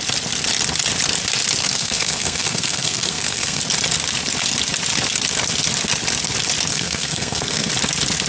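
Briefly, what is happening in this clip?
Wood fire burning in a fireplace.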